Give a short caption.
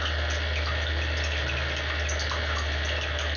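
Steady rushing noise like running water.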